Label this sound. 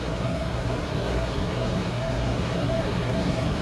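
machine hum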